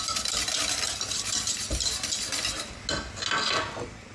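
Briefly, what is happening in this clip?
A roux and cold fish stock being stirred briskly in a stainless steel saucepan: quick, repeated scraping and tapping of the utensil against the pan as the stock is worked into a sauce.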